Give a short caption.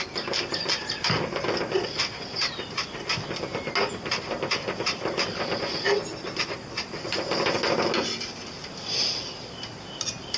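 Chef's knife chopping fresh herbs on a wooden cutting board.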